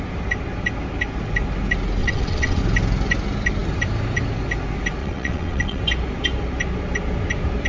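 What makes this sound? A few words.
car engine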